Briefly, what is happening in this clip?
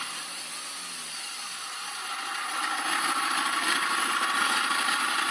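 Peugeot 306 HDi diesel engine running with a steady hiss and howl, the noise its owner is recording.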